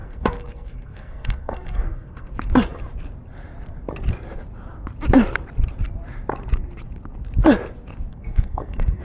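Tennis rally on an outdoor hard court: sharp racket-on-ball strikes about every two and a half seconds, most with a short grunt from the hitter, and fainter ball bounces and hits from across the court between them.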